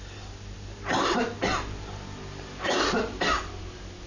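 A person coughing: two short bouts of double coughs, about a second in and again about three seconds in.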